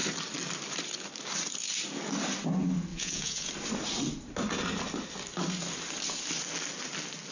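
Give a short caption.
Aluminium foil jacket of an insulated flexible ventilation duct crinkling and crackling irregularly as it is handled and squeezed by hand.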